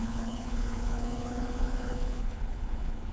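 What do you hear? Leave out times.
Rotary-engined race car heard from inside the cabin, running at full throttle.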